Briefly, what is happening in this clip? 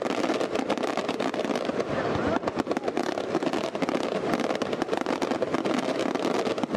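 A finale barrage of aerial fireworks, with bangs so close together that they run into one another in a loud, unbroken stream of explosions and crackling.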